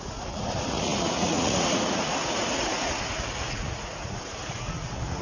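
Small sea waves washing and breaking onto a sandy shore at close range, with wind buffeting the microphone; the surf swells a little in the middle.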